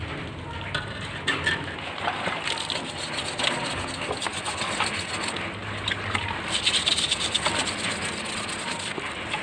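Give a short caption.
Repeated rubbing and scrubbing strokes of a hand working over a green bamboo culm to clean its surface.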